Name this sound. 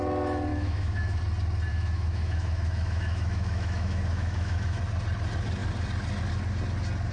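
freight train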